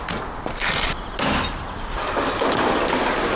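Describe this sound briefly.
Lamb being chopped with a blade against wood: four sharp chopping knocks.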